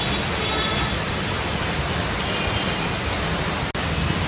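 Steady hiss of heavy rain, with faint high tones now and then and a brief break in the sound shortly before the end.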